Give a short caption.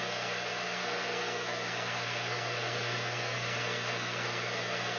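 Craftsman 12-inch radial arm saw running with a steady hum.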